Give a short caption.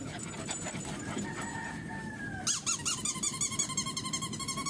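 German Shepherd puppies, about seven weeks old, yelping and whining in high-pitched cries as they wrestle in play. One rising-and-falling whine comes first.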